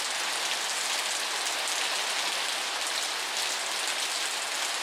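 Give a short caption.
Steady rain falling, heard from under a porch roof as a continuous even hiss.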